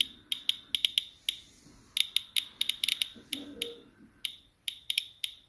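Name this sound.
Geiger counter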